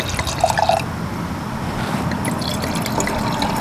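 Red wine being poured from a bottle into wine glasses: a faint trickle and splash of liquid filling the glass.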